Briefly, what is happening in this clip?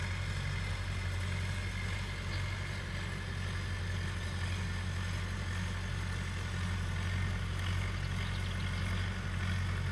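Zetor 4011 tractor's diesel engine running steadily while it pulls tine harrows across tilled soil.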